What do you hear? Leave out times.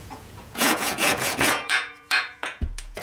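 Wood lathe turning a cork-and-epoxy-resin blank, a turning tool cutting into it with a steady rushing noise and a steady high tone.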